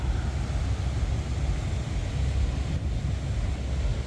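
Wind buffeting the phone's microphone in a loud, uneven low rumble, over the steady wash of sea surf breaking.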